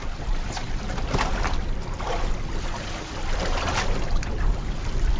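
Wind rumbling on the microphone and water lapping against the hull of a small boat drifting at sea, with a few short clicks.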